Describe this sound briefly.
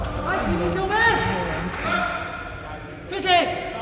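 A basketball being dribbled on a hardwood gym floor, its bounces echoing through a large sports hall, with players shouting over it.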